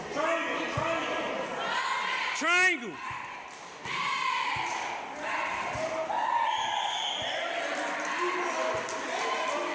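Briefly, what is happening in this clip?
Basketball game sounds in a reverberant gym: the ball bouncing on the court floor in scattered knocks over a steady background of indistinct voices from players and spectators.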